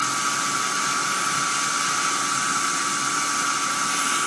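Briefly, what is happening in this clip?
Hot air rework station blowing a steady hiss of hot air with a thin, steady whine, heating the solder joints of a through-hole button on a circuit board until the solder melts.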